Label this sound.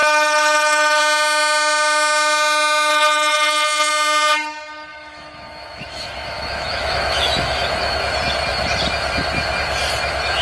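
diesel locomotive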